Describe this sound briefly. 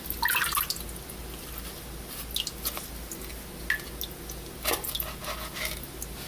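Water dripping from wet paper pulp draining in a wooden papermaking mould: scattered faint drips.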